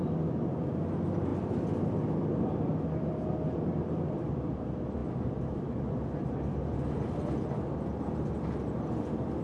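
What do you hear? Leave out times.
Steady engine and road rumble heard from inside a moving city bus, with faint steady engine tones running through it.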